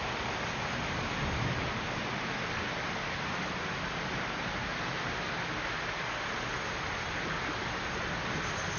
桃米溪, 紙寮坑, 桃米里 - Sound of water and Insect
Bridge, Insect sounds, Sound of water, The sound of thunder
Zoom H2n MS+XY +Spatial audio